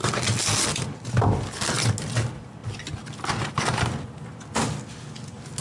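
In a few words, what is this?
card pack wrapper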